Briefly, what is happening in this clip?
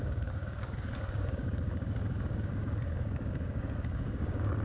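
Suzuki DR650's single-cylinder four-stroke engine running steadily while the motorcycle is ridden along.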